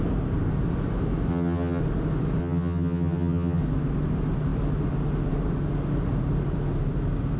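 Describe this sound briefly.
2024 Audi A3 Sportback's 1.5 TFSI turbocharged four-cylinder petrol engine humming steadily under steady tyre and road noise at motorway speed.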